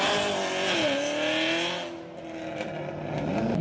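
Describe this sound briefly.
Several sports cars accelerate hard away from the spot one after another.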